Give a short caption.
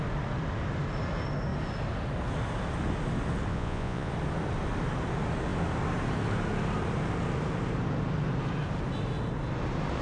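Steady city road traffic: a continuous rumble of passing vehicles.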